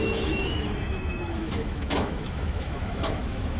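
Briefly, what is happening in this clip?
Street traffic: a steady low rumble of passing vehicle engines.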